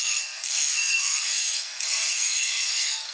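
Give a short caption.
Electric angle grinder grinding down the excess weld penetration on the back of a thick steel butt-weld test plate: a loud, steady grinding hiss.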